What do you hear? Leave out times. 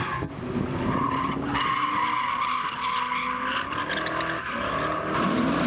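BMW drift cars sliding sideways. Their engines rev up and down again and again as the throttle is worked, and their tyres squeal through the slides.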